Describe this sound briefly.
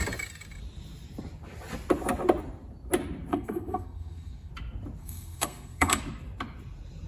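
Scattered metallic clicks and knocks from a chuck key working the jaws of a metal lathe's four-jaw chuck while a workpiece is set up, over a low steady hum.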